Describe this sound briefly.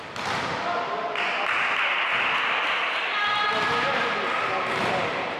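Players and spectators calling and shouting in an echoing sports hall, with a volleyball being struck and thudding at intervals throughout.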